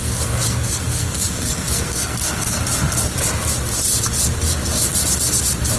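Paintbrush scrubbing across a textured painting surface in quick repeated strokes: a faint dry scratching, a little louder in the second half.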